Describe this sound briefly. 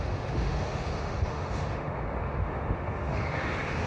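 Wind blowing steadily and rumbling on the microphone, with a couple of faint knocks.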